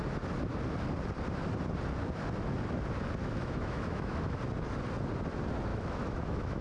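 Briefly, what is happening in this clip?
Car driving on the interstate: steady road and wind noise with a low rumble, unchanging throughout.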